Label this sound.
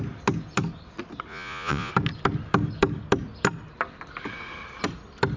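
mallet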